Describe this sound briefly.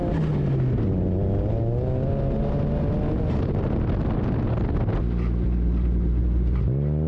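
Turbocharged buggy engine making two hard full-throttle pulls.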